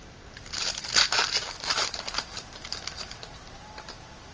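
Foil wrapper of a Panini Contenders trading card pack crinkling and tearing as it is opened. A quick run of crackles comes about a second in, then a few fainter ticks.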